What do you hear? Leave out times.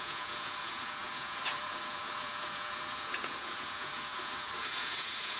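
Four-cylinder oscillating model marine engine running on compressed air.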